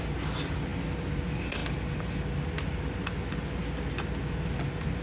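Kittens padding about on a tile floor: a few faint ticks and one sharp click about two seconds in, over a low steady room hum.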